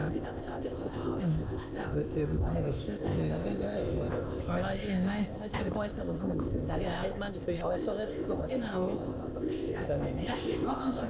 Ausstellung der Schülergruppe Gesamtschule Bahrenfeld mit 1500 Holzlatten.
Blintzelbar 13
Hamburg, Germany, 31 October, 15:00